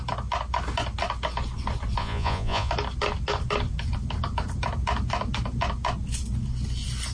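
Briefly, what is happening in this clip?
Stir stick clicking and scraping against the sides of a plastic cup as thick acrylic paint is stirred.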